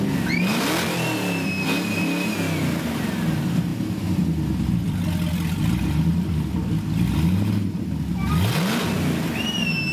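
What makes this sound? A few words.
car engine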